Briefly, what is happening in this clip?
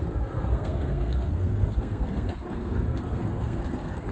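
City street noise: a steady low rumble of traffic and a passing tram, with people's voices mixed in.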